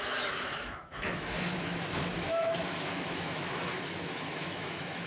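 Top-loading washing machine filling with water: a steady rushing hiss with a few knocks and clicks, and a short high tone about two and a half seconds in.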